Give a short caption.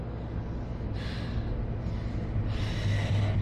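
Heavy breathing: a run of short breaths or gasps, the last one longer and louder, over a low steady hum.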